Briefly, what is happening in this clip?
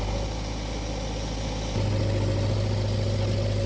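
Diesel engines of a JCB 3DX backhoe loader and farm tractors running steadily, with the engine note shifting abruptly a few times.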